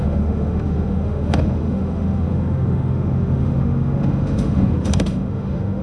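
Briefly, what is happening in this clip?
City bus running, heard from inside the passenger cabin: a steady low engine hum with road noise, and a few short knocks and rattles.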